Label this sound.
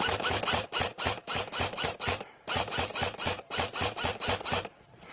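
airsoft gun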